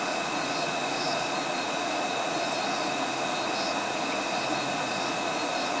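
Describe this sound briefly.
Safari vehicle's engine idling steadily under a constant hiss.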